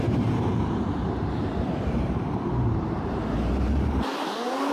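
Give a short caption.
Road traffic: cars driving past, their engine notes rising in pitch as they accelerate.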